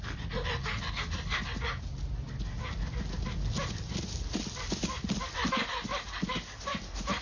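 A brown bear and a cougar running, with panting and quick, irregular footfalls that come thicker from about three and a half seconds in.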